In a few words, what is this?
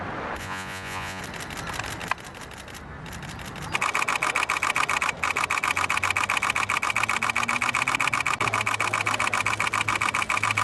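camera shutter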